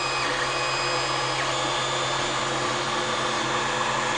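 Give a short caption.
Creality Ender 3 3D printer running a print: a steady whir of its cooling fans, with stepper motors whining in short high tones that start, stop and shift in pitch as the print head moves.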